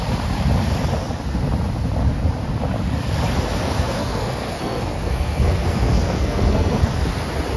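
Sea surf breaking and washing up a sandy shore, with wind buffeting the microphone in a steady low rumble.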